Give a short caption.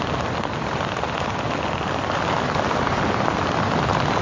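Wind rushing over the microphone as a parachute canopy flies its final approach to landing.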